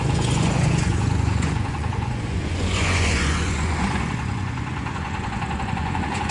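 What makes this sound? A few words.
motorcycle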